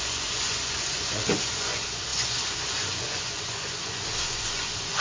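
Catfish fillet and onions sizzling steadily in hot oil in a kazan, with a spatula stirring them and knocking against the pot twice, once about one and a half seconds in and once near the end.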